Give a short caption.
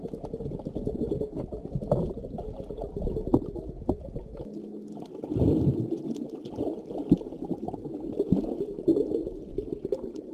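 Muffled underwater sound picked up inside a waterproof camera housing: a continuous low gurgling rumble with a few sharp clicks scattered through it, with a diver digging by hand in the seabed sand.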